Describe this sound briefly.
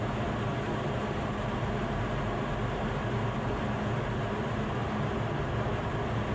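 Steady in-flight cockpit noise of an F-15C Eagle fighter jet, a loud, even rush of engine and airflow noise that starts abruptly.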